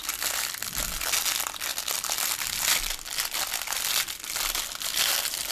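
Plastic toy packaging being handled and unwrapped, crinkling and crackling continuously with many sharp crackles.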